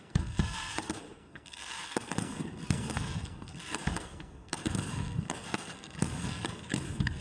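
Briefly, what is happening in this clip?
Fireworks display: aerial shells bursting in near-continuous succession, a steady barrage of sharp bangs and deep booms.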